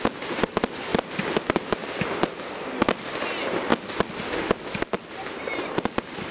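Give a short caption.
Aerial fireworks display.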